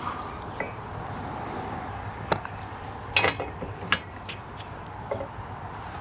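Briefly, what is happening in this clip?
Ratchet wrench clicking as it turns a nut on a steel bracket, with scattered metal clinks and knocks as the bracket, bolt and spacer are worked by hand.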